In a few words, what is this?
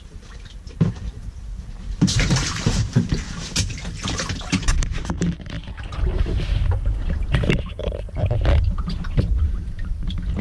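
water sloshing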